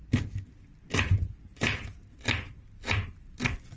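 Kitchen knife finely chopping fresh parsley and dill: six even strokes, a little under two a second.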